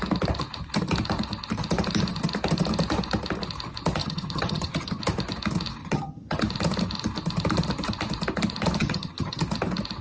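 Fast, continuous touch-typing on an Acer laptop keyboard, keys clicking in a rapid, uneven patter at about 100 words per minute, with a brief pause about five and a half seconds in.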